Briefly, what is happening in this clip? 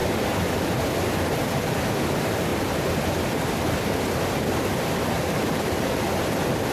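River Nevis pouring over a small rocky cascade into a pool: a steady, unbroken rush of water.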